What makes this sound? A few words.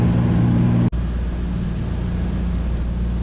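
aircraft engine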